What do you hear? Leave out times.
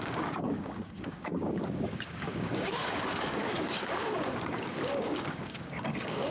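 Water sloshing and splashing around a small swamped plywood sailing skiff under way, uneven and gusty, with wind buffeting the microphone.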